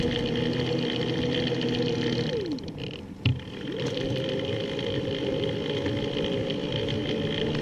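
Electric assist motor on a recumbent trike whining under power. The whine winds up in pitch, holds, then winds down and stops about two seconds in; it starts again a second later and climbs slowly as the trike speeds up, winding down near the end.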